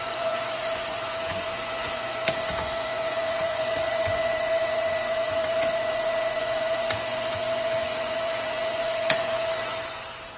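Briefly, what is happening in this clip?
Cordless stick vacuum cleaner running with a steady whine while it sucks dust from an exhaust fan's housing.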